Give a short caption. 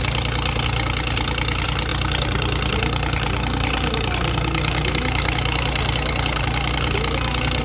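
Diesel engines of a Swaraj 744 FE and a New Holland 3630 Super tractor running hard under full load as they pull against each other, hitched back to back.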